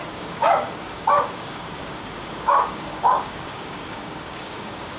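Dogs barking faintly: four short barks, in two pairs about two seconds apart.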